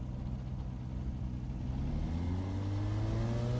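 Engine of a WW1 replica biplane running steadily at idle, then throttled up about one and a half seconds in, its note rising in pitch and getting louder as it runs up.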